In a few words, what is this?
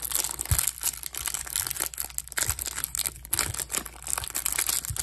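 plastic wrap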